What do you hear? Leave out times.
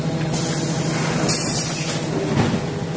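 Paper core (tube) making machine running.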